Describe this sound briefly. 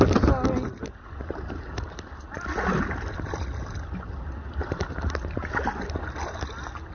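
Kayak paddling on open lake water: irregular splashes and sloshing of paddle strokes against the hull, over a steady low rumble.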